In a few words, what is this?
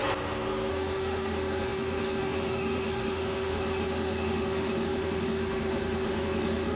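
milling machine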